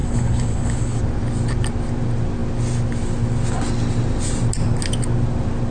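A few small metallic clicks and scrapes about four to five seconds in, as a metal pick works an old O-ring off a threaded valve cam plug, over a steady low hum.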